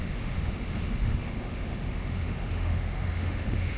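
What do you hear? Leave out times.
Mountain bike ride on a dirt trail: a steady low rumble of wind buffeting the microphone and tyres rolling, with a few light knocks.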